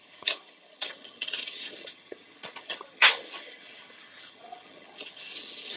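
Felt-tip marker drawing across paper: scratchy rubbing strokes, with several sharp taps, the loudest about three seconds in.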